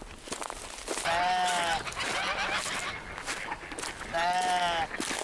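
A goat bleating twice, each call about three-quarters of a second long, with footsteps on a concrete path beneath.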